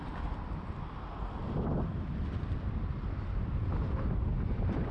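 Wind rushing over the microphone and rolling road noise while riding a bicycle along a paved path beside street traffic, with a brief louder swell about two seconds in.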